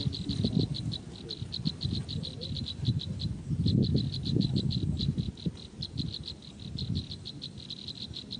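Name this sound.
insect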